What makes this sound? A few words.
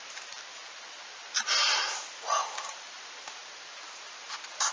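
rustling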